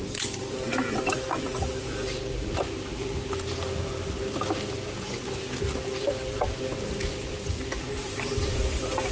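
Sticks and kindling being handled while a cooking fire is built: irregular sharp clicks and snaps over a low wind rumble on the microphone and a faint steady hum.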